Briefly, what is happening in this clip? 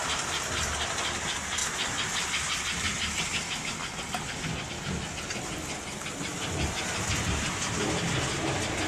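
American Flyer S gauge model steam locomotive running under power, its smoke unit giving a fast, even chuffing hiss over the rumble and clatter of wheels on the track.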